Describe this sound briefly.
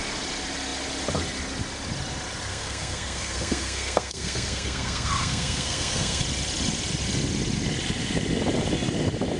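Car driving, heard from a camera mounted on its body by the wheel: tyre and road rumble with wind on the microphone.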